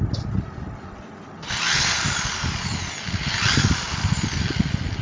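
Electric hand drill run in two bursts, boring holes into the plastic dome of a discarded LED bulb. Each burst carries a whine that falls in pitch, with handling knocks underneath.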